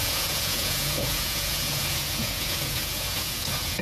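Julienned carrots and vegetables sizzling in olive oil in a frying pan, a steady hiss. About four seconds in, a wooden spatula knocks twice against the pan as stirring begins.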